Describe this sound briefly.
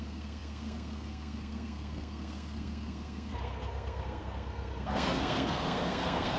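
Farm tractor engines running steadily around the silage pile, with an old Farmall tractor running the conveyor that carries chopped corn silage up onto the pile.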